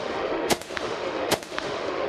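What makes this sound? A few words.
rifle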